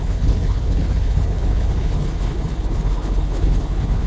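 Steady low rumble of an idling semi truck's diesel engine, heard from inside the cab.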